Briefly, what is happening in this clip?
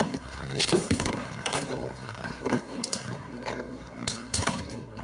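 Beyblade tops spinning and clashing in a plastic stadium: a dense rattle of sharp clacks over a spinning hum.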